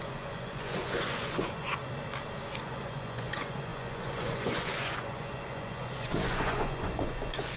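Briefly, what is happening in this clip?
Metal scrapers scraping and tapping on a metal-covered table as a mass of brown sugar is chopped and broken into crumbs.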